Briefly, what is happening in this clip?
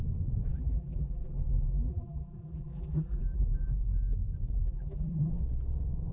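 Car driving along a road: steady engine and road rumble, with the engine pitch rising and falling a few times as the car accelerates and eases off.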